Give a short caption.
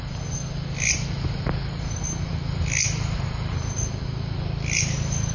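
A belalang kerek, a grasshopper-like insect, calling.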